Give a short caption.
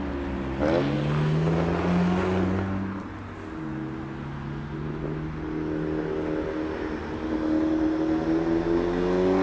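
Stage 2 tuned Seat Leon Cupra turbocharged four-cylinder engines accelerating hard.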